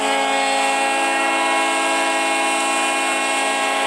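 A horn sounding one long, steady chord of several tones at once, its lowest note stepping up slightly just after the start.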